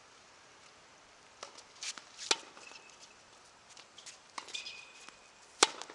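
Tennis ball struck by rackets and bouncing on a hard court during a rally: a string of sharp knocks, the loudest a racket hit about five and a half seconds in. A couple of short high squeaks come between the hits.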